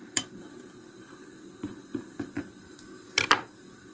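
A few light clicks and taps of a china bowl being handled, with a sharper double clink about three and a half seconds in.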